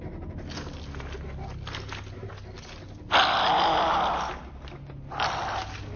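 Electroacoustic film score: a low droning hum made of several steady deep tones. A little past halfway a loud, harsh, rasping noise cuts in for about a second, and a shorter one comes near the end, like a distorted growl.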